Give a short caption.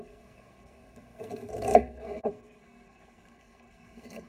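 Chef's knife cutting through an onion on an end-grain wooden cutting board.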